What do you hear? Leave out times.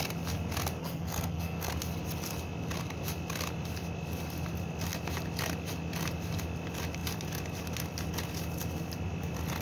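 Sheets of newspaper being handled and torn: rustling, crinkling and tearing with many scattered crackles and a few louder clicks, over a steady low hum.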